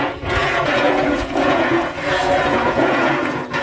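Cooking oil poured in a steady stream from a bottle into a large empty metal cooking pot, splashing in the pot, with two or three brief dips in the flow. It stops abruptly near the end.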